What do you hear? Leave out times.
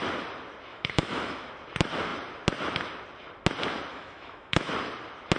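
Hallmark 'The Bully' multi-shot firework cake: a short quiet hiss from the lit fuse.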